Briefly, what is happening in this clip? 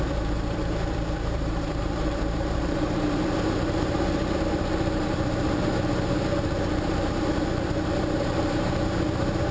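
Single-engine Diamond light aircraft's piston engine and propeller running steadily on final approach, heard inside the cockpit.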